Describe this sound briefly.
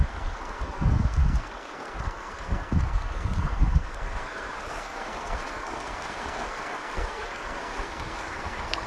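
River water flowing, a steady wash.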